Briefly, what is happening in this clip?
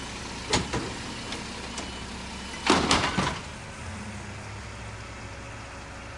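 McNeilus Autoreach automated side-loader garbage truck working.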